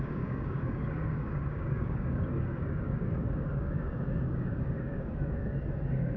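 A steady, dense noise drone with a faint low hum band and a hissy upper band, without breaks or distinct events. It is a heavily processed ambient soundscape made from spacecraft recordings of planetary radio and plasma waves.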